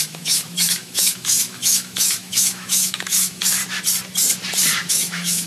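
Aerosol spray-paint can hissing in short, evenly spaced bursts, about three a second. A faint steady low hum runs underneath.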